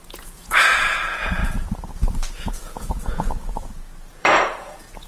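A sip of coffee from a mug about half a second in, then a run of low knocks and rubbing from a handheld phone camera being carried, with one short, sharp noise near the end.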